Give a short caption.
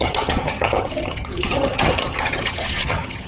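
Crinkling and rustling of a thin plastic takeaway bag and paper food wrapping being handled: a dense run of small, irregular crackles.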